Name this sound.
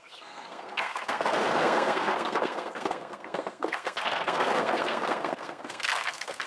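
tree branches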